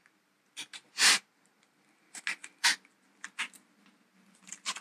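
Scattered short clicks and crinkles of a thin plastic plant pot being handled and turned in the hand, the loudest under one and a half seconds in.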